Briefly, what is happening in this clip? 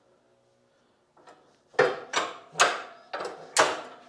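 Shift lever and shift fork in the transmission of a 1927 John Deere D being worked back and forth on the shift rail.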